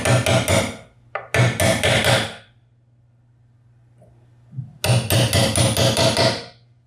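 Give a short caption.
Small hammer tapping a steel pin punch to drive the tiny fixing pins of metal nameplates into a cast-aluminium tool housing. The tapping comes in about seven quick runs of rapid light blows, with short pauses between runs.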